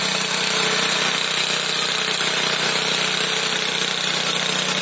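Westwood ride-on garden tractor's engine running steadily with an even hum as it is driven across the grass.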